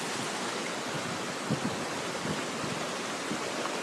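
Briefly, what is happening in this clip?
Fast mountain stream rushing steadily over rocks, a constant even roar of water. A few short thumps stand out above it.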